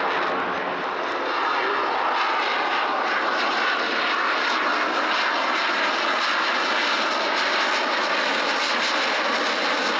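Fighter jet engine noise from a display flypast overhead, loud and steady throughout.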